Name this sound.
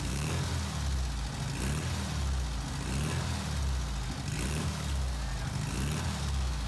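car engine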